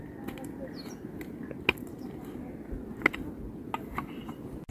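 A mattock striking stony soil: two sharp chops, about two seconds and three and a quarter seconds in, with fainter ticks of earth and stones between them.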